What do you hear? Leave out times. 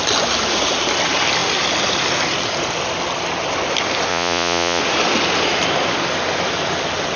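Sea water rushing and washing over shoreline rocks, a steady, even rush of water with a few faint clicks.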